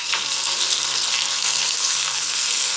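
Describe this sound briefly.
Milk and ghee boiling and sizzling in a nonstick wok as sugar is poured in and stirred with a spatula. A couple of sharp knocks against the pan break the steady hiss.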